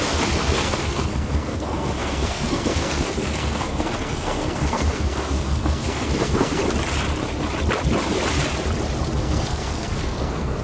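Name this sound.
wind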